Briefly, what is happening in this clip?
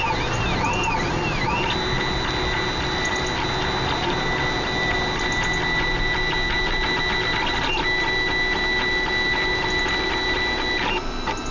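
Printrbot Simple Metal 3D printer at work, its stepper motors whining as the print head and bed move.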